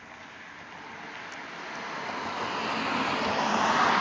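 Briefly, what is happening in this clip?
Wood fire in a fire pit crackling faintly, with a few sharp pops.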